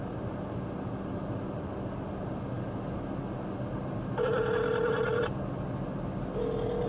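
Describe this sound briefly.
Ringback tone from a mobile phone on speaker while an outgoing call rings.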